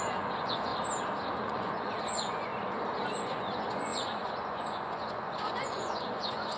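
Steady rumble of a Boeing 777's twin jet engines passing overhead on final approach with its landing gear down. Small birds chirp over it, with short high calls that sweep downward, about one a second.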